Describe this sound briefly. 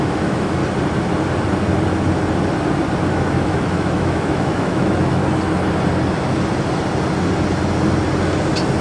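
Steady machine hum with an even rushing noise underneath, unchanging throughout.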